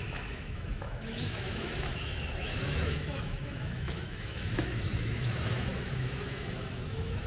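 Electric radio-controlled drift cars running on a carpet track, their motor whine rising and falling in pitch as they accelerate and slide, over a low rumble.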